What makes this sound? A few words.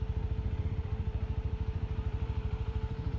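motorcycle engine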